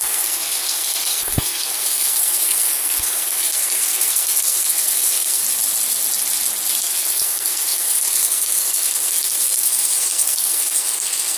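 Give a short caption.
Steady rain falling, an even hiss, with a few dull knocks.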